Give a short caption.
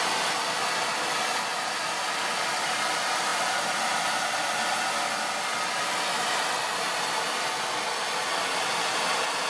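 Self-igniting handheld gas torch burning with a steady hiss as it heats a copper ground wire.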